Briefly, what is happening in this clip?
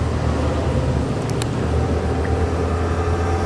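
Double-stack intermodal freight train's well cars rolling past on jointed track: a steady low rumble of steel wheels on rails.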